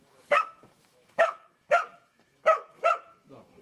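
A dog barking five times in quick, sharp, loud barks, then stopping.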